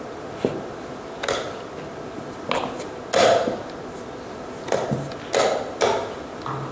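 Blitz chess being played: wooden chess pieces knocked down on the board and the chess clock's buttons slapped in turn. About seven sharp knocks come at uneven spacing, the loudest about halfway through.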